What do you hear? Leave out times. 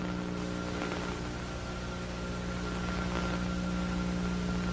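Steady electrical hum with a faint hiss underneath: the background noise of an old recording's soundtrack.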